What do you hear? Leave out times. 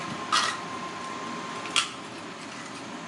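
Water running from a tap into a stainless steel sink while an ark clam (akagai) is pried open with a thin metal knife. The blade clicks and scrapes against the ridged shell.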